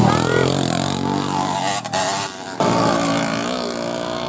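Small two-stroke moped engine running, its pitch wavering. The sound drops away briefly about two seconds in, then returns as a steady engine note.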